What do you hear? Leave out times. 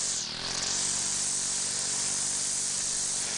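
Stihl FS 190 R two-stroke string trimmer running at high throttle while cutting weeds.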